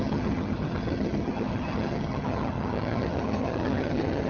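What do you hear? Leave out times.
Freight train cars rolling past close by, a steady rumble with the steel wheels clicking over the rail joints.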